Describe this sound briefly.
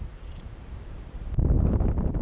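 Wind rushing over the microphone of a paraglider's action camera in flight, a steady low rumble broken by three louder gusts of buffeting.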